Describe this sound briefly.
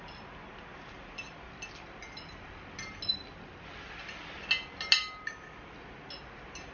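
Metal forks and spoons clinking and scraping against ceramic plates while eating: scattered light clinks.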